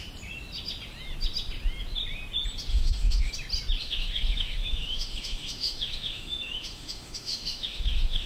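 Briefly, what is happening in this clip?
Outdoor birdsong: several small birds chirping and trilling continuously and overlapping, with a low rumble now and then underneath.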